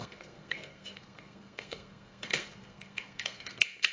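Light clicks and clatters of a disassembled tape measure's plastic case, tape reel and a pair of pliers being handled, with a few sharper clicks about two and a half and four seconds in.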